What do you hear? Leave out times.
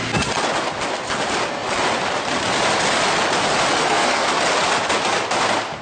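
Fireworks and firecrackers set off on a bonfire pile of branches.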